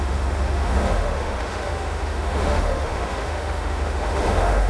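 Isuzu Elf minibus engine idling with a steady low rumble, blipped three times: about a second in, near the middle, and near the end, each rev rising and dropping back to idle. The engine runs smoothly, in good health.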